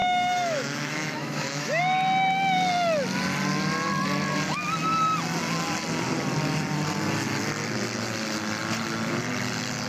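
Several small car engines revving in turn, each rev climbing quickly, holding for about a second, then dropping back, over a steady rumble of other engines.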